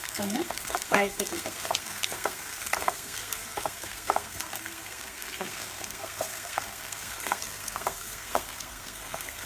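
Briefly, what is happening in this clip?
Sliced onions and green chillies sizzling in hot oil in a kadai, stirred with a wooden spatula that scrapes and knocks against the pan in frequent sharp clicks.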